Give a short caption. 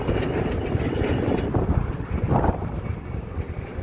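Steam road engine running on the road, with a continuous mechanical clatter and hiss.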